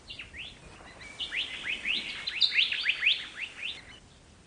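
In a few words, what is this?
honeyeater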